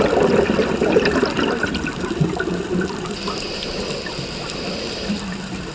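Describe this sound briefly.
Scuba diver breathing through a regulator, heard underwater.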